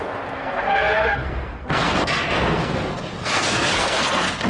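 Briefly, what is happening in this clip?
Car engines running and tyres skidding and squealing, heard across several film shots that cut in and out abruptly.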